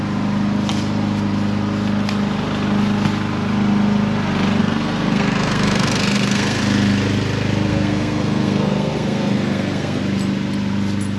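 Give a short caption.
A small engine runs steadily at an even pitch. Over it come two spells of fabric rustling and a few sharp clicks as a nylon bundle is rolled up and strapped.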